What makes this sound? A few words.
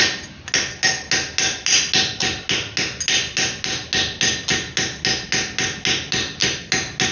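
hammer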